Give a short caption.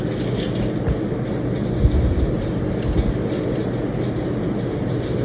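Cat eating from a bowl: faint, irregular crunching clicks as it chews its food.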